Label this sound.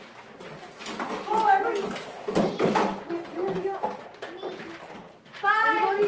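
children talking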